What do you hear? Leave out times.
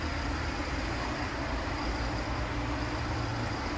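City bus diesel engines running at a bus stop, a steady low engine hum over street traffic, in three short shots broken by two brief silences at the cuts. The last shot is of a Mercedes-Benz Citaro.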